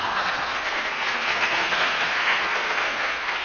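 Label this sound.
applause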